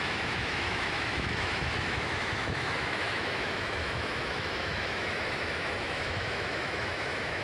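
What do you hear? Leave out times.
Steady rush of white water pouring over a low dam spillway.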